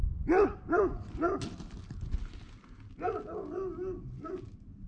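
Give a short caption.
A dog barking in short groups of two or three barks, several times over.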